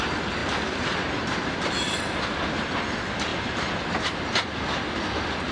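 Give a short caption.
Freight train of covered hopper wagons rolling past at a steady speed.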